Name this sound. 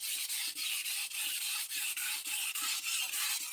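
knife sharpening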